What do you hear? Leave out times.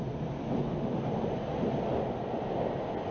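Cabin running noise of a JR Central 383 series electric train travelling at speed.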